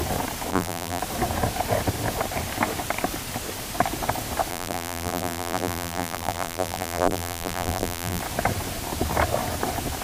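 Muffled underwater ambience picked up by a submerged GoPro: a faint low rumble of moving water with scattered irregular clicks and ticks.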